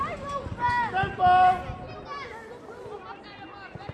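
People calling out on a football pitch: several short shouted calls, the longest and loudest about one and a half seconds in, then fainter voices.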